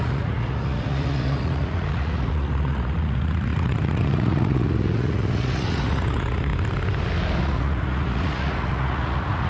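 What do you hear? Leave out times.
A procession of motorcycles riding past one after another, their engines rumbling in a dense low drone. Individual bikes' engine notes swell and drop in pitch as they go by.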